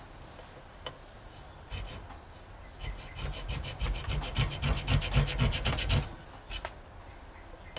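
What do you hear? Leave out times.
A pointed steel hand tool scraping and cutting anti-slip grip grooves into a wooden knife handle held in a vise.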